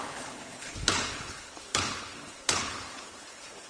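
A basketball bounced on a hardwood gym floor four times, about a second apart, each bounce faint and echoing in the gym: a player's dribble at the free-throw line before the shot.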